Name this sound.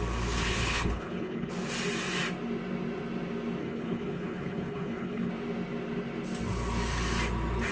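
airbrush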